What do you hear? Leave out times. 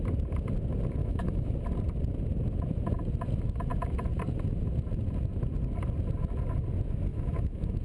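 Steady, loud wind rushing over the microphone of a camera mounted on a hang glider in flight, a deep, unbroken buffeting from the airflow.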